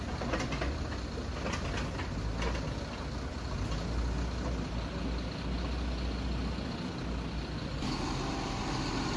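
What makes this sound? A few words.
truck engine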